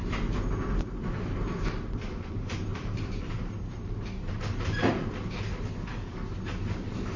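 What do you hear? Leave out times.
Cab of a 1993 Tepper diagonal traction glass elevator travelling along its inclined track.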